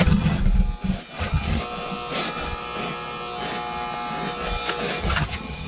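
Soft low thumps about half a second to half a second in as hands handle the foam blank on the lathe, over a faint steady electrical whine.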